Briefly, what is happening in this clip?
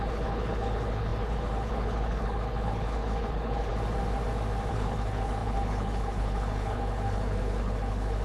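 Steady drone of a Grumman American AA-5 single-engine light aircraft's piston engine and propeller on final approach, an even hum that holds without change.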